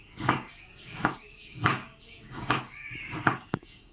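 Kitchen knife chopping carrot on a cutting board into small pieces, about six sharp cuts a little under a second apart.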